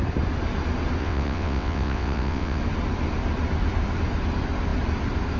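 Steady low background rumble with a light hiss and no distinct events.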